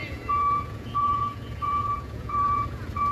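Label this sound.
reversing alarm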